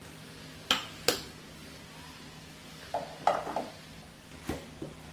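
A few sharp clinks and knocks from a stainless-steel mixer jar and steel bowl being handled on the counter as peeled, cooked tomatoes are dropped into the jar: two clicks about half a second in, a short cluster midway, and two more near the end.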